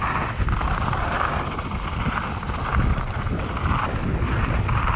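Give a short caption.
Wind buffeting the microphone on a fast mountain-bike descent, with a continuous low rumble of the bike over rough trail ground and scattered small knocks.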